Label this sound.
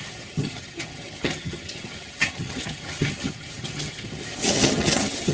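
footsteps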